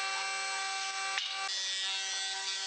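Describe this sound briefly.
Ryobi sliding miter saw cutting wooden boards, its blade making falling whines as it winds down between cuts.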